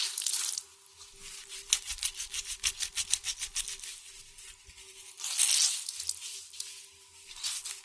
wetter rag rub
Rapidly rubbing a surface with a very wet sponge. Wringing it out and squeezing it in the middle of the file.
dishrag, rubbing, grind, cloth, squeeze, wring, friction, rub, rag, cleaning, fabric